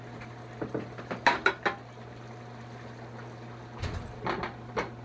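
Ladle clinking against the pot and a ceramic soup bowl in a few sharp knocks while soup is dished out, then a glass pot lid clattering onto the metal pot about three and a half seconds in, over a steady low hum.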